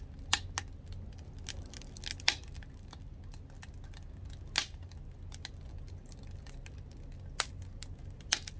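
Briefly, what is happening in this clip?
Wood fire crackling in a homemade double-combustion (secondary-burn) fire pit.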